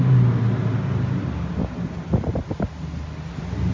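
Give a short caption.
Dodge Challenger R/T's 5.7-litre Hemi V8 accelerating, heard from inside the cabin.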